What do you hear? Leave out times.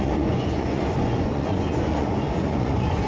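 MTR M-Train electric multiple unit running along the line, heard from inside the car: a steady rumble of wheels on rail, with a faint motor whine that drifts in pitch.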